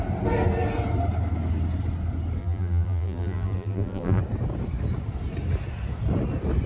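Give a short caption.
Air horn of two GE ES44AC diesel locomotives sounding several blasts as the freight train approaches.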